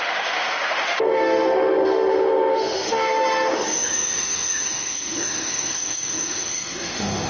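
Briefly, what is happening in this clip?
Train air horns and passing trains.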